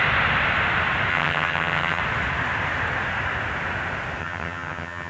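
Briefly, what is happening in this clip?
Airbus A320 airliner's jet engines during the landing rollout, a steady rushing noise over a low rumble that fades gradually as the plane slows and moves away down the runway.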